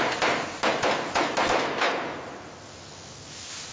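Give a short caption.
Hammer striking a steel beam.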